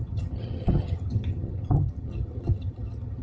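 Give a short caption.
Silicone spatula folding milk-soaked bread pieces in a glass bowl: faint.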